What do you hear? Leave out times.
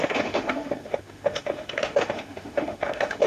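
Typing on a computer keyboard.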